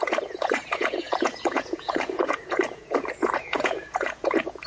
Court-St.-Étienne, Belgique - Dog drinking
Emeline put water in a fountain, in aim the birds can drink. Ten minuts after, there's only a small problem. Bingo the dog finds this very enjoyable, so he drinks everything. A few time after, a tit land on the recorder. A seed is taken and in a wings rustling, it goes back to the trees.